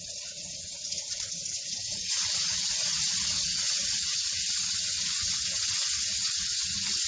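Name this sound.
frying food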